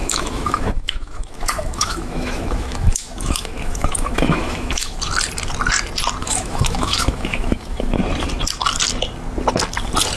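Close-miked bites into a firm jelly cube and chewing, with many sharp little crackles and crunches and wet mouth sounds, pausing briefly about a second in.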